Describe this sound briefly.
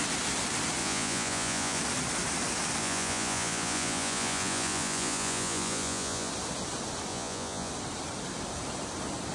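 Waterfall: water pouring over a rock ledge and splashing into the pool below, a steady rushing noise.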